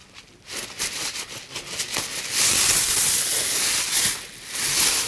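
Scuffling and rustling close to the microphone as a cat tussles with a hand on bedding. It comes in irregular noisy bursts, loudest in the middle.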